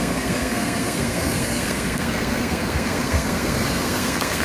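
Steady low rumble with hiss, even throughout and with no distinct event.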